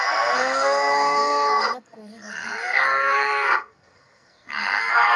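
Cows mooing: three long moos, the first the longest, with short gaps between them.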